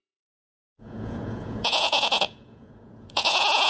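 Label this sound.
cattle and goats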